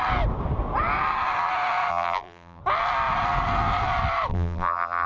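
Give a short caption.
A man screaming in fright on a slingshot thrill ride.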